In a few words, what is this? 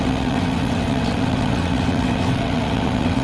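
cloth wiping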